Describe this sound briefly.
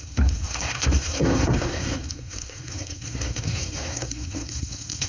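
Cast-iron wood stove being tended: metallic knocks and scrapes of the stove door and tools over a crackling wood fire.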